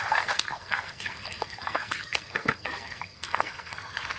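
Hands splashing and sloshing in shallow muddy water while groping for fish: a quick, irregular string of small splashes and dribbles.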